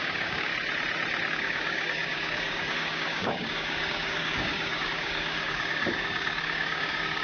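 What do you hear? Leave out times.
Sawmill machinery running steadily without cutting, an even hum with a constant tone.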